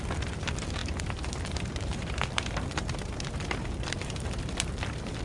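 Fire burning: a steady low rumble with many scattered crackles and pops.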